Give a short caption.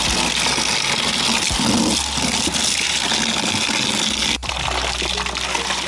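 Tap water running steadily into a plastic basin of hibiscus leaves as a hand swishes and turns the leaves in the water.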